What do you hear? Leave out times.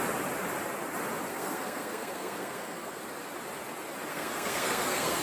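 Surf breaking and washing up on a sandy shore.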